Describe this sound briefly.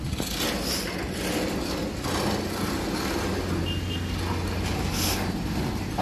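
Shipyard machinery running with a steady low drone, with short bursts of hissing noise and clatter several times over it.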